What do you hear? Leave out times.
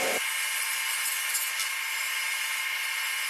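Gouge cutting the outside of a Fijian mahogany bowl spinning on a wood lathe: a steady high whine with the hiss of wood being shaved away.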